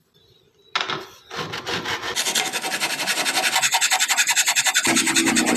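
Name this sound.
hand saw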